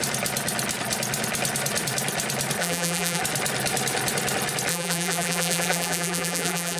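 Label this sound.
model engine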